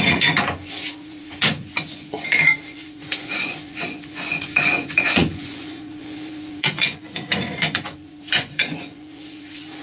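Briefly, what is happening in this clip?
Irregular metal-on-metal clanks, clicks and scraping as a chuck key works a heavy three-jaw chuck loose from a Colchester lathe's spindle, over a steady low hum.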